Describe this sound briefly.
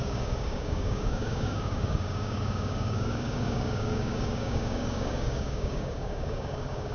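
Motorcycle engine running while riding.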